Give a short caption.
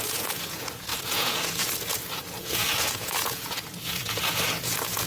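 Dry, grainy red-dirt block crumbled by hand over a basin of muddy water: a dense run of crunching and crackling as grit breaks off and drops into the water, with a few sharper cracks.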